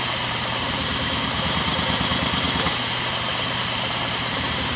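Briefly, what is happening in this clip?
Percussionaire VDR-4 high-frequency percussive ventilator driving a Phasitron: a rapid, even puttering of gas pulses over a steady hiss of airflow.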